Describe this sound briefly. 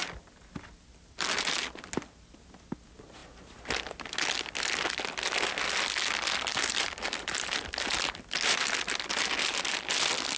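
Plastic sample bags holding hay crinkling and rustling as they are handled, in irregular bursts with a few short pauses.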